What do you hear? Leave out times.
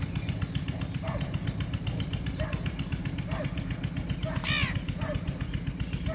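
A small engine running steadily in the background, a low rumble with a fast, even pulsing.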